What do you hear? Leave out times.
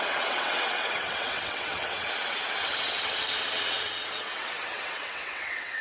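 Ryobi circular saw with a Diablo non-ferrous metal blade cutting through two lengths of aluminium square tubing: a loud, steady high-pitched whine.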